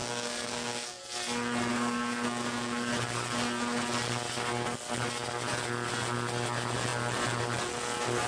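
Handheld laser cleaner buzzing steadily with a hum as it ablates carbon deposits from an aluminium cylinder head. The buzz cuts out briefly twice, a little over half a second in and about four and a half seconds in.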